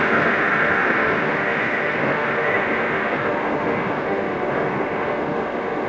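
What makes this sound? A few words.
ambient noise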